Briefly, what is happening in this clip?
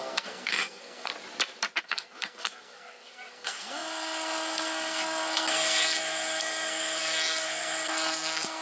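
A few sharp taps and clicks.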